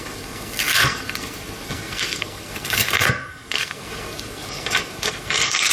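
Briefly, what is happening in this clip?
Breaded chicken thigh cutlet deep-frying in oil.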